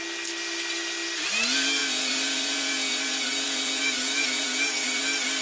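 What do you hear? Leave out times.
Machinery whining steadily from stones being unloaded next door.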